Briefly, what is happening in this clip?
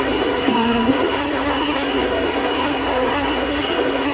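Steady hiss and hum of an open, recorded telephone line with the caller on hold.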